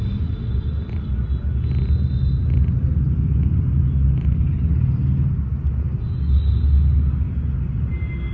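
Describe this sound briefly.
Persian kitten purring steadily, close to the microphone, as a continuous low rumble.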